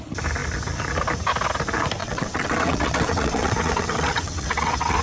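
Skateboard wheels rolling over tiled paving: a steady rumble with many small clacks as the wheels cross the joints.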